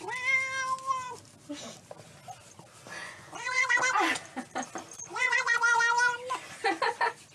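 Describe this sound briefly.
Domestic tabby cats meowing.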